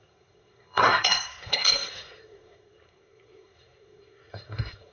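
Spoon and bowl clinking together twice, a sharp ringing clink about half a second in and a smaller one just after, followed by a few softer knocks about four and a half seconds in.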